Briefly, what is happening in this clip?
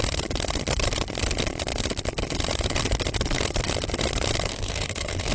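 Steady, loud wind buffeting the microphone of a camera on a mountain bike descending fast, mixed with the rumble and rattle of the bike over a gravel track.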